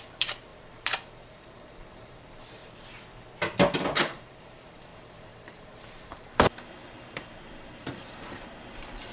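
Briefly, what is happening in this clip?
Bakery kitchen work: scattered knocks and clatter of metal baking trays and utensils.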